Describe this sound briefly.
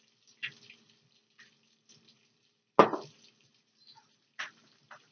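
Fish cakes frying in oil in a pan.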